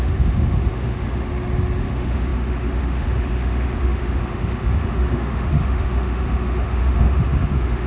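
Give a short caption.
Cable ferry's engine running: a steady low rumble with a steady hum above it, and irregular low buffeting over it.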